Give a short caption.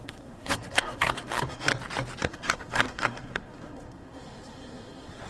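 A knife sawing through a fried chicken burger's crispy breaded coating.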